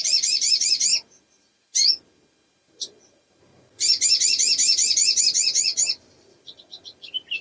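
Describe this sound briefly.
Female olive-backed sunbird calling in breeding condition, the call used to lure males.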